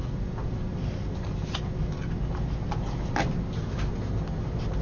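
Panini Donruss basketball trading cards being flipped through by hand: card stock sliding and flicking against the stack in faint, scattered clicks, with one sharper snap about three and a half seconds in, over a steady low hum.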